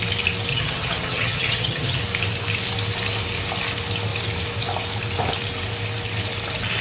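Turmeric-marinated fish pieces frying in hot oil in a pan, a steady sizzle with fine crackling.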